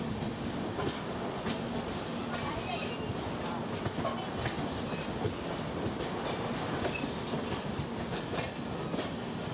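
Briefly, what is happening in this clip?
Express passenger train running, heard from on board one of its coaches: a steady rumble of wheels on the rails, broken by irregular sharp clicks of the wheels over rail joints. A faint steady hum sits underneath.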